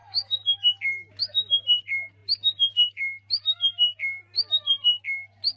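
A small crested songbird singing one whistled phrase over and over, about once a second: a short rising note, then three or four notes stepping down in pitch, ending on a lower held note. Fainter, lower squeaky calls and a steady low hum sit beneath it.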